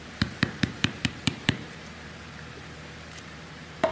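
A spice jar of smoked paprika being tapped to shake the powder out over a pan of vegetables: about seven quick, sharp taps in under a second and a half, then a faint steady hiss.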